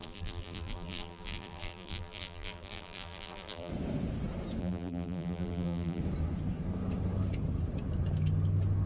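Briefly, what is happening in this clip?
Ratchet straps being cranked to lift a boat's rudder, their ratchets clicking rapidly.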